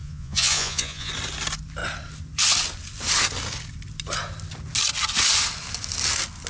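Narrow trenching shovel scraping and scooping loose, dry dirt from the bottom of a shallow trench by hand: a string of irregular gritty scrapes.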